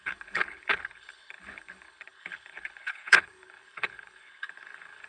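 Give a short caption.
Handling noise on a Drift HD170 action camera: irregular sharp clicks and knocks with some rustling over a steady hiss.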